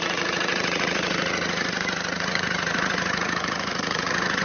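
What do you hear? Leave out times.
1970 Johnson 6 hp two-stroke outboard motor running steadily in a water-filled test barrel, the water churning around its lower unit.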